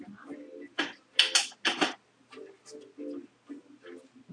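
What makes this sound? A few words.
voice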